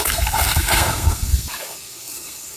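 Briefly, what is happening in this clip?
Small shallow stream trickling over stones, with scattered clicks.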